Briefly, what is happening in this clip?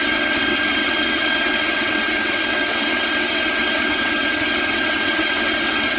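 CNC router spindle and end mill milling Delrin (acetal plastic): a steady, high-pitched whine made of several fixed tones over a continuous hiss.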